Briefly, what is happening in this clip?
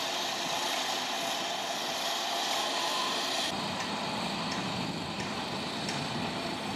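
Construction machinery running at a building site.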